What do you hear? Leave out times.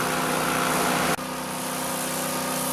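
Hyundai HYW2500P petrol pressure washer running steadily, its engine hum under the hiss of a turbo-nozzle water jet spraying onto car bodywork.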